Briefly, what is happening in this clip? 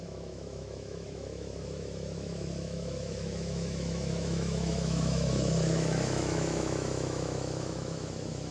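Motor vehicles passing on a nearby road: a continuous engine and traffic noise that swells and fades.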